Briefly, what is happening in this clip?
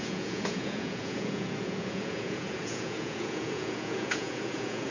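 Steady hum inside an R142 subway car held during a delay, with its ventilation running.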